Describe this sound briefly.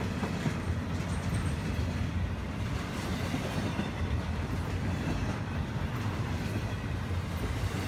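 Intermodal freight train cars rolling past close by: a steady, loud noise of steel wheels running on the rails.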